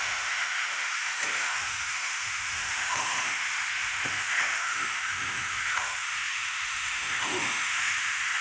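Meat and potato pieces sizzling in oil in a kadai with a steady hiss while being stirred, the steel spatula clicking against the pan a few times.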